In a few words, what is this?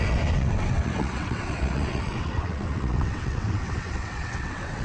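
vehicle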